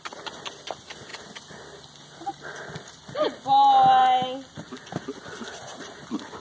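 Hoofbeats of a horse trotting and cantering loose over a dirt paddock, irregular dull strikes throughout. A short held voice-like call sounds at a steady pitch about three seconds in.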